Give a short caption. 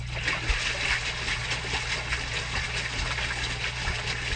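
Direct-drive front-loading washing machine heard from inside its drum: the motor's steady hum under water and wet laundry sloshing as the drum turns.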